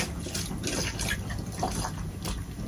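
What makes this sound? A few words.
human breath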